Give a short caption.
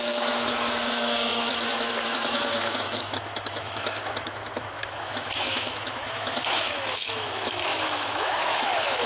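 RC model airplane's motor, its pitch falling several times as it throttles back and comes in to land.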